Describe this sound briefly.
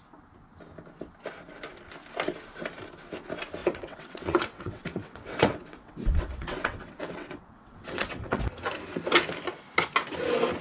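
Electrical wires being fed through a hole in a wooden RV cabinet and handled: irregular rustling, scraping and small clicks of wire and connectors against wood.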